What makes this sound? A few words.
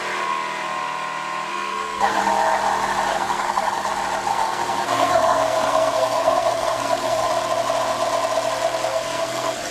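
power saw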